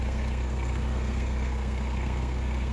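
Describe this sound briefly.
An engine idling steadily, a low even hum.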